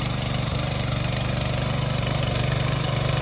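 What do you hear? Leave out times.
Small petrol engine of a walk-behind power tiller running steadily as its rotary tines churn through wet, waterlogged soil.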